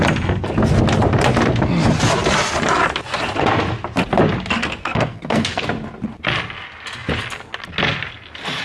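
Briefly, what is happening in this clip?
Demolition of a plywood camper interior: cordless drills running in short spells to back out screws, mixed with plywood panels cracking, being pried off a steel-tube frame and dropped with irregular thuds and knocks.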